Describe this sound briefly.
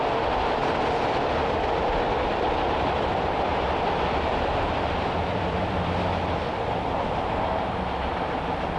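Norfolk Southern freight train of autorack cars rolling past: steady rumble and clatter of steel wheels on the rails.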